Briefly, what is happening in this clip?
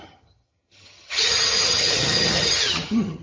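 Cordless drill boring a pilot hole through two layers of MDF in three runs with a steady motor whine.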